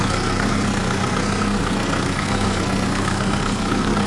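Steady engine-like idling hum with a constant higher whine, holding level throughout.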